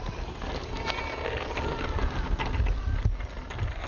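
Wind buffeting the microphone over a hiss of tyres rolling on wet pavement, which swells in the middle.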